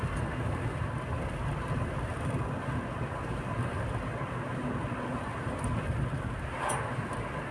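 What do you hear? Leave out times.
Steady low rumble of a car's engine and tyres at highway speed, heard inside the moving cabin.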